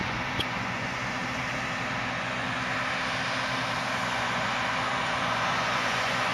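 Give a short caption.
John Deere 1177 combine harvester running steadily as it cuts barley, a continuous drone with no change in pace.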